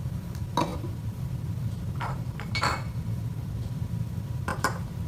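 Small plastic toy ducks set down on a tabletop: four light knocks spread over a few seconds, the third the loudest, over a faint low room hum.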